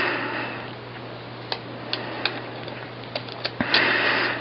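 Thin protective plastic film being peeled off a temporary tattoo by hand: soft rustles near the start and near the end, with several small crackling ticks in between.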